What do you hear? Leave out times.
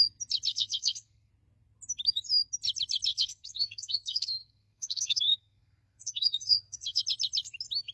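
European goldfinch of the black-headed form singing.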